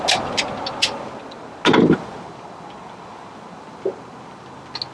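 Handling noises: a quick run of sharp clicks and taps, then one louder knock with a scrape about two seconds in, and a couple of faint ticks near the end.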